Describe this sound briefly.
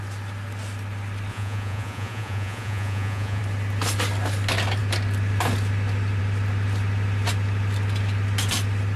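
An ambulance idles with a steady low hum while a gurney is rolled and loaded into the back, rattling and clanking.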